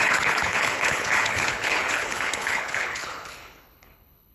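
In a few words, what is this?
applause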